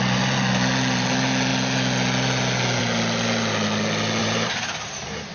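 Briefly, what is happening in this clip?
John Deere diesel tractor pulling a sled at full throttle: a steady, loud engine drone with a high whistle slowly climbing in pitch.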